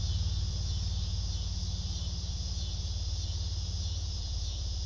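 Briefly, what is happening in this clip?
Steady chorus of insects, an even high-pitched chirring, over a low steady rumble.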